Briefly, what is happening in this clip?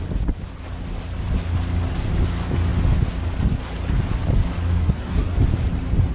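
Wind buffeting the microphone on a small motorboat under way, over the steady drone of its engine and the rush of water from the wake.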